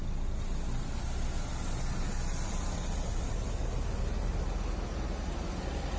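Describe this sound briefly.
Cars driving slowly past close by, one after another.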